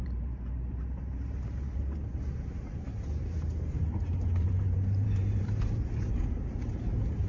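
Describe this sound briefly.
A full-size truck's engine and road noise heard from inside the cabin as it pulls away and gathers speed.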